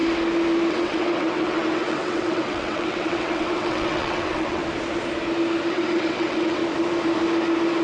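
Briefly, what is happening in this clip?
Boeing 787-9 airliner's jet engines running at taxi power: a steady hum and hiss with one constant whine.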